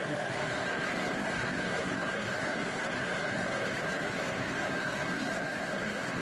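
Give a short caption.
Bograma BSR 550 Servo rotary die-cutting machine running at production speed, about 10,000 sheets an hour: a loud, steady mechanical hum with a constant tone and a fast, regular ticking.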